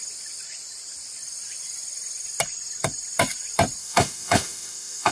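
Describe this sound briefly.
Chopping at wood.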